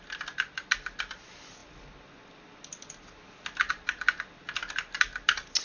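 Typing on a computer keyboard: runs of quick keystrokes with a pause of about a second near the middle.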